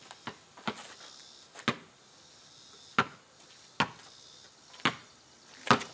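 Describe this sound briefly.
Basketball dribbled on an asphalt driveway: about a dozen sharp, unevenly spaced bounces.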